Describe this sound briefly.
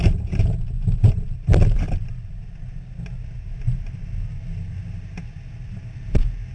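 Wind rushing over a camera microphone on a hang glider, a steady low rumble through the flight.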